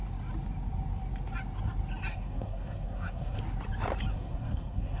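Blue-and-yellow macaws squawking: a scatter of short harsh calls, with one much louder squawk about four seconds in.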